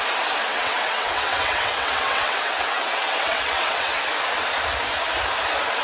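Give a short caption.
A large congregation praying aloud all at once, many voices merging into a steady, even wash with no single voice standing out.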